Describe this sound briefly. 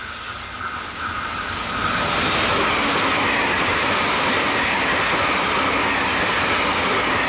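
Series 383 limited express electric train passing at speed: a high steady whine as it approaches.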